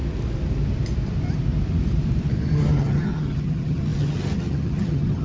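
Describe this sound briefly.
Steady low rumble of an EMU900 electric multiple unit's wheels and running gear, heard inside the passenger cabin as the train slows into a station.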